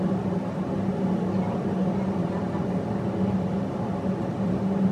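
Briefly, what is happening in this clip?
Steady drone of running machinery in a ship's engine room: a strong low hum with even tones stacked above it, unchanging throughout.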